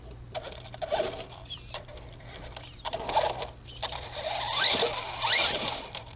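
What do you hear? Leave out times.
Traxxas Stampede 4x4 VXL RC truck's brushless electric motor whining in repeated throttle bursts, rising and falling in pitch. Its tyres crunch over pebbles and rock, making many short clicks.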